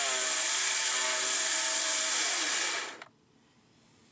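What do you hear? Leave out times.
Electric jet-board motor spinning the jet-unit drive shaft through a plum (jaw) coupler, run up while the motor is held against its mount before the bolts are tightened, to judge the alignment by its sound. It starts suddenly: a whine over a loud hiss, dipping and rising in pitch as the speed changes.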